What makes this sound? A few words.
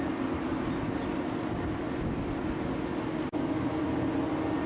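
street traffic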